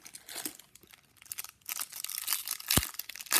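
Crinkling of a foil hockey card pack wrapper as it is handled, thickening in the second half, with one sharp click a little over two and a half seconds in as the loudest sound.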